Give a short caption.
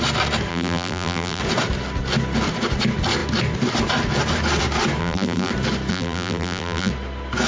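Brush bristles scrubbing alcohol over a laptop motherboard's solder joints in quick, irregular strokes, cleaning the flux off a freshly soldered DC jack.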